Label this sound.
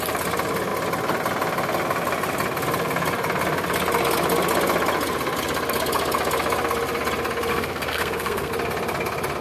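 tractor engine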